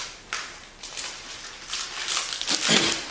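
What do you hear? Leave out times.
Scattered rustles, clicks and knocks of hands working in a kitchen.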